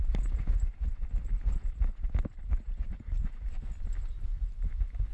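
Rapid, uneven thudding and jostling from a camera mounted on a running dog's back, its footfalls shaking the mount, with a few sharper knocks.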